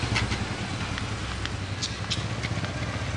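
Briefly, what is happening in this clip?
Cardboard RC road roller driving over loose gravel: a low steady rumble from its motor and rolling drum and wheels, with scattered small crunching clicks of the stones.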